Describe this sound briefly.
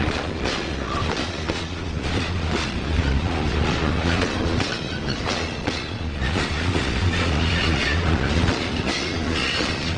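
Freight train of curtain-sided, tarpaulin-covered goods wagons rolling past at close range, steel wheels clattering over the rail joints in a continuous run of clacks over a steady low rumble.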